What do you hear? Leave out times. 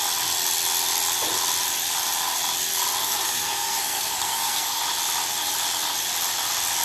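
Electric pet grooming clipper running with a steady buzz as it shaves a Persian cat's coat.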